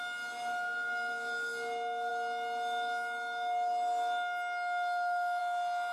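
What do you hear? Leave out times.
Federal Signal 2001-130 rotating electromechanical siren sounding the steady alert signal: one unchanging tone that swells and fades in loudness as the horn turns toward and away from the listener.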